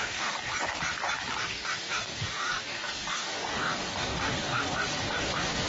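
White domestic ducks quacking: a run of short, faint quacks, a couple a second. A few sharp clicks come about half a second in.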